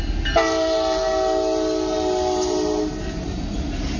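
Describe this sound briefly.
Union Pacific freight train's locomotive air horn sounding over the rumble of the passing diesel locomotives.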